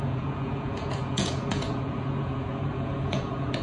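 A few sharp clicks of Kone Innovation Delta car buttons being pressed, over a steady low hum inside the elevator car.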